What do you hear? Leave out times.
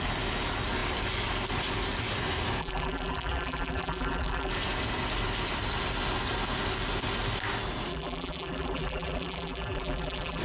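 Spaghetti and shrimp tossed in a stainless steel skillet with silicone-tipped tongs: scattered clicks of the utensils against the pan over a steady hiss and hum.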